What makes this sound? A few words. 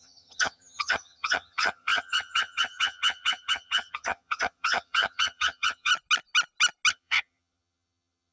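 eagle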